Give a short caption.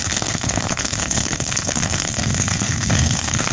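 A clump of green grass burning, crackling steadily with many small snaps.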